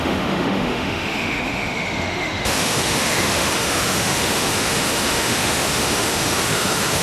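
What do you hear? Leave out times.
Lockheed Martin F-35B Lightning II hovering for a vertical landing: loud, steady rushing jet noise from its F135 engine and shaft-driven lift fan.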